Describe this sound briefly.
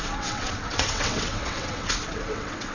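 Shrink-wrapped cardboard trading card boxes being handled: plastic wrap crinkling with scattered clicks and taps.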